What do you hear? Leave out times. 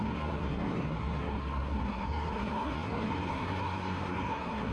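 A steady, loud mechanical rumble with a constant hum.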